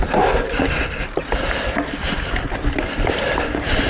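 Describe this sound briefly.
Mountain bike ridden over a rough dirt forest trail: tyres rolling on dirt and gravel, with the bike rattling over bumps throughout.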